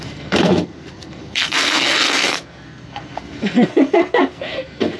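Scissors cutting through nylon peel ply fabric: a short rasp, then a longer rasping cut lasting about a second. A man's brief voice follows near the end.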